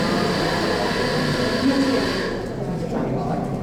Museum Boijmans van Beuningen, Rotterdam, Nederland - Museum Restaurant
General atmosphere in the museums restaurant.
Zoom H2 recorder internal mics.